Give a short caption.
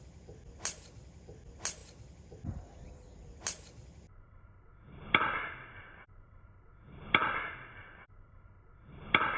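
Golf driver striking a teed ball, over and over.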